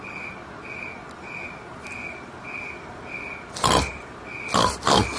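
A woman's short, loud, breathy vocal bursts: one about four seconds in, then three in quick succession near the end. Under them a faint high chirp repeats about twice a second.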